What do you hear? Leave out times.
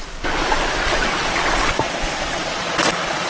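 Stream and small waterfall rushing steadily, with scattered short clicks and a few brief louder rustles from hands working food on a wooden board.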